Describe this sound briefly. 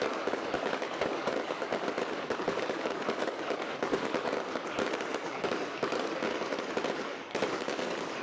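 Aerial firework shells bursting. A few separate bangs come first.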